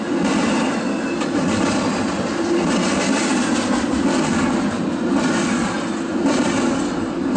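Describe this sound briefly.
Intermodal freight train cars rolling past close by at speed: a steady loud rumble of steel wheels on rail, with repeated clicks as the wheels pass over the track.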